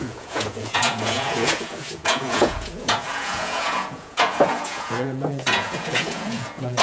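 A brush rubbing oil over a large round metal socca pan, with irregular scraping strokes and light knocks of metal.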